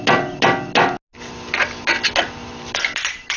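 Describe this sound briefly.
Hammer blows on the BMW E46's front wheel hub and brake rotor.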